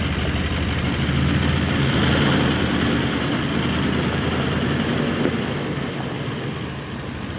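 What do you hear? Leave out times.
Toyota LandCruiser 76 series V8 turbo-diesel engine running at low revs as the four-wheel drive crawls over a rocky, rutted bush track. The engine note rises and dips slightly with the throttle.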